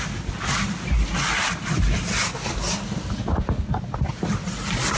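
Soft rustling and light steps of someone moving across a small room, then a quick cluster of small clicks and knocks from handling the camera close up, a little after three seconds in.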